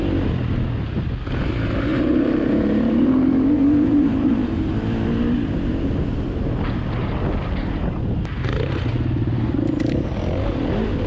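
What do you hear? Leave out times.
KTM 250 EXC-F enduro motorcycle's single-cylinder four-stroke engine being ridden hard, its pitch rising and falling again and again as the throttle opens and closes.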